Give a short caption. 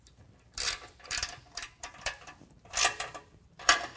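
Hand ratchet with an 18 mm socket clicking in short bursts, about eight, with pauses between, as it tightens the M12 bolts holding a steel bull bar to its uprights.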